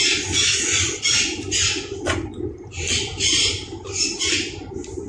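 A parrot squawking over and over, short harsh calls about two a second that stop near the end, with one sharp click about two seconds in.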